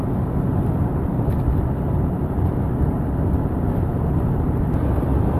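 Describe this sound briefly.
Steady road and engine noise inside a pickup truck's cab while driving.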